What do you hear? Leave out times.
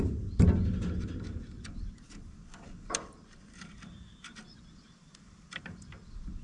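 Scattered metal clicks and knocks as a thin steel tool works at a stubborn split pin in a hay baler's knotter, a handful of separate knocks with short pauses between them.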